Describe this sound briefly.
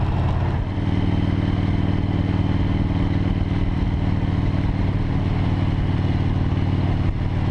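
V-twin cruiser motorcycle engine running steadily at road speed, with wind rush, heard from on the bike.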